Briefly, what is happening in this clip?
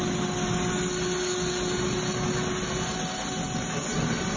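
Electric router running steadily under load, its bit cutting into rigid foam as it is swept along a template. It makes a continuous high whine over a cutting hiss.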